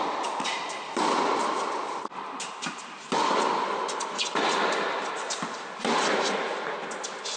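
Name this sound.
tennis racket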